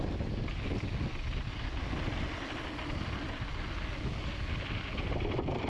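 Wind rushing across a handlebar-mounted GoPro's microphone as a Rose Soul Fire mountain bike descends a dirt flow trail at speed, mixed with the steady low rumble of the tyres and the bike rattling over the ground.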